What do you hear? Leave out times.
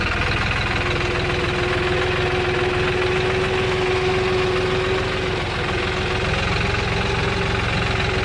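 Compact tractor's diesel engine running steadily while the tractor drives along, with a steady whine over the engine sound.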